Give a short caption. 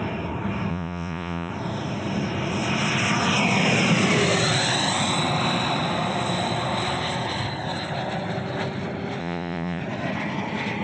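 Electric ducted-fan model jet (JETFAN-120 PRO fan on a HET 800-73 motor) flying fast passes.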